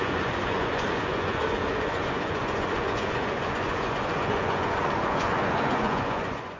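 Steady rolling noise of a passing grain train's hopper wagons on the rails, with a few faint ticks, fading out near the end.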